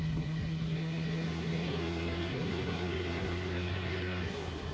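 Kenworth T800 dump truck's engine brake (Jake brake) running through its muffler, heard from the cab as a steady low drone that eases off near the end.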